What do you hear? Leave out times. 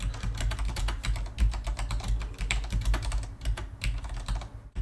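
Rapid typing on a computer keyboard.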